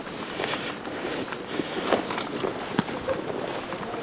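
Footsteps of people walking through grass and forest undergrowth, with rustling and a few sharp crunches or twig snaps.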